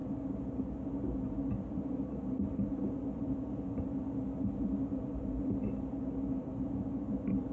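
A sharp knock at the start, then a steady low hum with a few faint clicks and scrapes of a knife and fork on a plate as food is cut.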